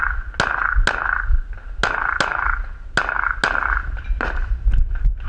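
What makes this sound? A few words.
handgun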